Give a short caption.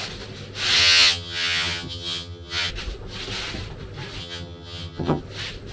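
Hands rubbing and pressing a sheet of self-adhesive polyethylene foam flat onto wooden boards: scattered scrapes and rustles.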